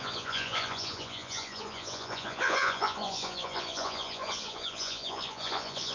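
Background bird calls: clucking like chickens and many short chirps, with one louder call about two and a half seconds in.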